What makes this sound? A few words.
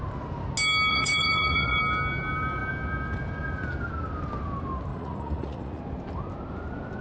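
siren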